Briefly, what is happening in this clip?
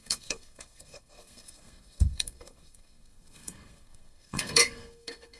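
Metal wrench clicking and knocking on the nuts of a marine diesel's exhaust elbow as they are tightened. The clicks and knocks come irregularly, a few louder than the rest.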